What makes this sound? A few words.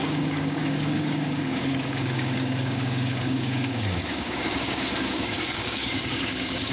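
outboard motor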